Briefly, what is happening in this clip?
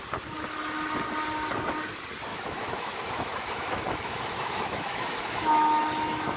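Multi-tone locomotive horn sounding four blasts.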